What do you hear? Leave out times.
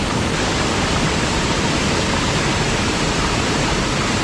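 Waterfall.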